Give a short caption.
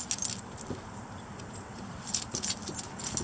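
Metal tags on a mini bernedoodle's collar jingling in three short bursts as the dog moves and turns.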